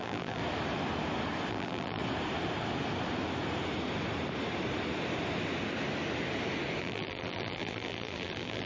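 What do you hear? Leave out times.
Waterfall pouring down a rock cliff into its plunge pool: a steady, unbroken rush of falling water. The falls are running full a day after a typhoon's rain.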